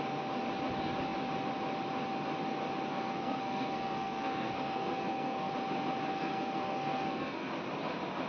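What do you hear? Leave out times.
Computerized template sewing machine running and stitching a collar.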